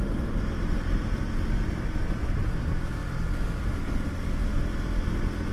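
KTM Duke motorcycle running at a steady cruising speed while being ridden, a constant low engine rumble with no change in revs.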